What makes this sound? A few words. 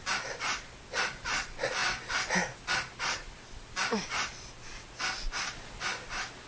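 breathing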